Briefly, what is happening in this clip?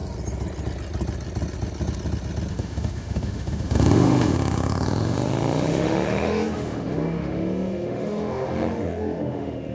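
Harley-Davidson Dyna Super Glide V-twin with a Supertrapp SuperMeg exhaust, a 95-inch high-compression big bore and 510 cams, riding past.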